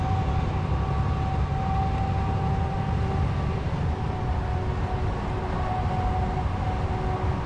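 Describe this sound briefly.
Truck driving along: a steady low engine and road rumble with a steady whine over it, and a few brief faint knocks.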